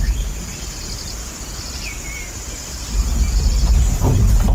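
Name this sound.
insects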